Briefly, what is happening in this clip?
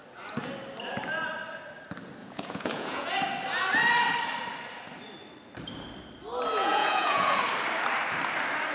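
Youth basketball game in a gym: voices calling out and a basketball bouncing on the hardwood court, echoing in the hall.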